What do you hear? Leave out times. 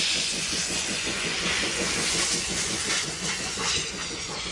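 JNR Class 8620 steam locomotive working hard with its cylinder drains open, hissing loudly.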